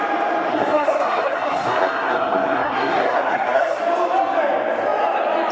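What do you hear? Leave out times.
Basketball game on a hardwood gym floor: the ball dribbling and bouncing, with short high sneaker squeaks and players' and spectators' voices. Everything echoes in the hall.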